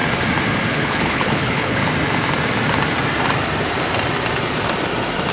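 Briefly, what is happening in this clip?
Pickup truck driving on a dirt forest road, heard from inside the cab: a steady rumble of engine and tyres on the unpaved surface.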